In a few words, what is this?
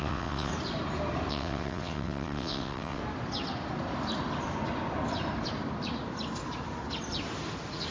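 bird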